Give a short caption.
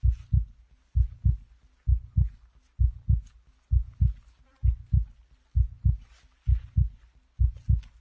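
A slow heartbeat sound.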